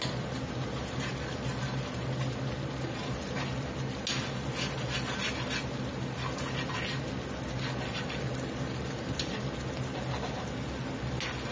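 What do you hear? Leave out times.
Metal spoon stirring and spooning thick gravy in a cast iron skillet, with a few sharp clinks of the spoon against the pan.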